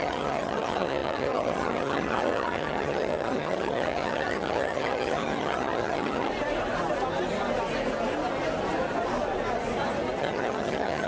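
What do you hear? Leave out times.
Crowd chatter: many people talking at once, an even, unbroken murmur of overlapping voices.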